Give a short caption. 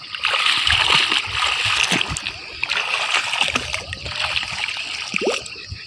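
Legs wading through shallow lake water: irregular splashing and sloshing with each step.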